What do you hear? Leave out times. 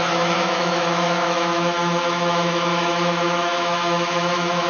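DJI Phantom 3 Advanced quadcopter hovering, its propellers and motors giving a steady, even multi-tone buzz that hardly changes in pitch.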